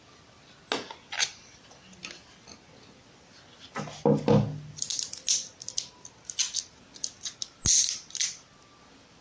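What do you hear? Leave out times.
Sharp plastic clicks and snaps, with light rattling and a dull handling knock, as the battery cover of a handheld laser distance meter is prised off and its batteries are handled.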